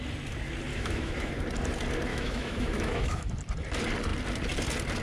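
Mountain bike riding down a dirt trail: a steady rush of tyre, rattle and wind noise, with a brief lull about three and a half seconds in.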